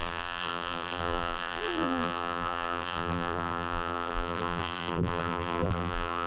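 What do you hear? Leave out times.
Shallow river rapids rushing around a kayak, with paddle strokes splashing in the water.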